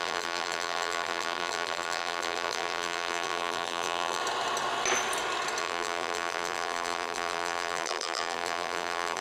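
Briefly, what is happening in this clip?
Stand mixer running steadily at medium-high, whipping egg whites into meringue while sugar is added gradually.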